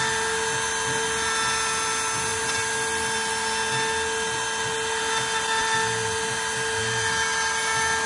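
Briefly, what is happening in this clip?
Home-built CNC router's spindle running with a steady high whine as its bit cuts into a wooden board.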